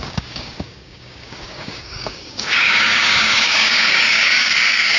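A garden hose spray nozzle opens about two and a half seconds in and sprays a steady hissing jet of water into a plastic bucket, rinsing out a chicken waterer. It cuts off suddenly near the end. A few faint knocks come before it.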